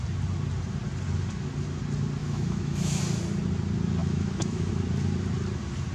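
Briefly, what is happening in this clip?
Steady low rumble.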